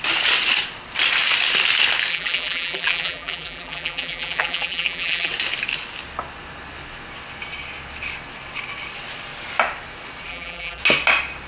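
Aluminium foil holding baking beads being lifted off a blind-baked tart shell: foil crinkling and beads rattling for several seconds. Later, a sharp knock and then a quick double knock as the metal tart tin is handled on the wooden board.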